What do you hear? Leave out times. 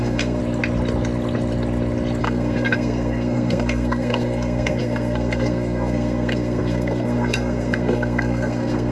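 Aquarium filter water trickling and bubbling, with many small drip-like pops over a steady low hum.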